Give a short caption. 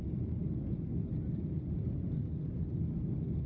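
Boeing 737-800's CFM56-7B turbofan engines at climb power just after takeoff, heard from inside the cabin as a loud, steady, deep noise.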